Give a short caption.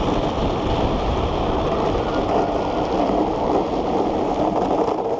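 Steady loud rush of wind over the microphone mixed with the rumble of a gravity-powered speed trike's hard wheels rolling on asphalt at high speed, with no engine.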